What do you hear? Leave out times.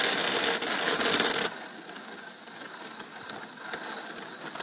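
Dog sled's runners scraping and hissing over snow, with the sled rattling as the team pulls it along.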